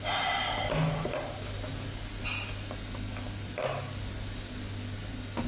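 Stainless-steel Leatherman multitool being handled and set out on a hard surface: a short scrape, then a few sharp metal clicks, the loudest a little before the four-second mark.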